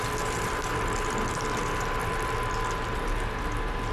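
Hot frying oil sizzling in a skillet on an induction cooktop, with a fine crackle, over a steady high whine.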